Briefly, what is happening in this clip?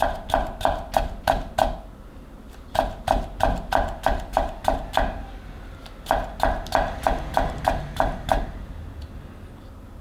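A kitchen knife slicing a carrot into thin julienne strips on a ginkgo-wood cutting board.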